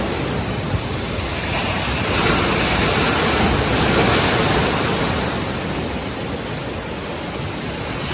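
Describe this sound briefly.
Heavy surf breaking and surging against a concrete seawall and rocks in rough, high-tide seas, a continuous rushing that swells and eases with each wave.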